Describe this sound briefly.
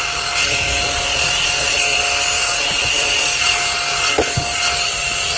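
A small electric motor whirring steadily, with occasional light clicks and knocks of small objects being handled on a desk.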